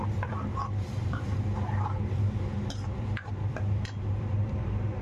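Steel spoon stirring and scraping a thick onion-tomato masala paste in a metal pan, with a few sharp clinks of spoon on metal, over a steady low hum.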